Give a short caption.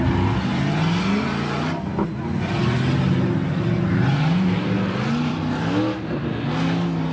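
Off-road race buggy engine revving hard over and over, its pitch swinging up and down as it climbs.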